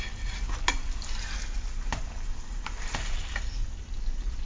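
Triggerfish fillets sizzling in butter and oil in a nonstick frying pan, with a few sharp clicks and scrapes of a slotted spatula against the pan as the fillets are turned.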